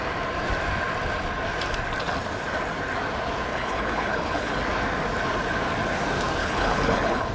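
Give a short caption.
Road bike riding noise picked up on a handlebar-mounted GoPro: wind on the microphone and tyres on tarmac.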